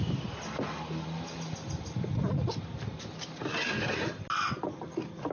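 Pine boards being handled on a wooden workbench: light knocks and clicks, and a short scrape of a board sliding across the bench about three and a half seconds in. Chickens cluck in the background, and a small bird gives a quick run of high chirps about a second in.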